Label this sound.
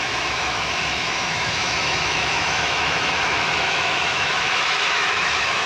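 jet airliner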